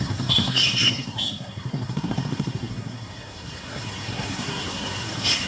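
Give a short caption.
Busy street traffic, with scooters and motorcycles running past.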